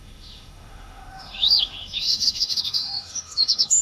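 Small birds chirping, a rapid high-pitched twitter of many short calls that starts about one and a half seconds in and keeps going.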